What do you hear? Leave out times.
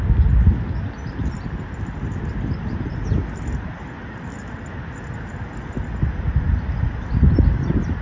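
Wind buffeting the microphone in irregular gusts of low rumble over a steady outdoor hiss.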